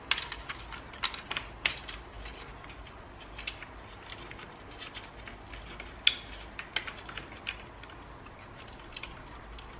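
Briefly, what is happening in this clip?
Fingers handling an opened ThinkPad T430 laptop while routing its wires into the plastic chassis: scattered light clicks and taps of plastic and cable.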